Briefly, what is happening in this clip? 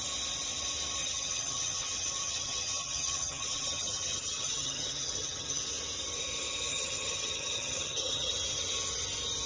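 A steady hum with a hiss under it, unchanging throughout, from machinery running nearby.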